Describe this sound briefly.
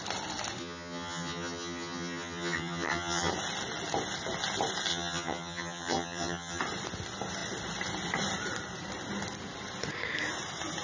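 Chopped onions, green chillies and curry leaves sizzling in oil in a clay kadai, with a steady hiss. Scattered short scrapes and taps come from a spatula stirring them.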